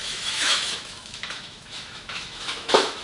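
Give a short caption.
A cardboard shipping box being opened and its contents rummaged.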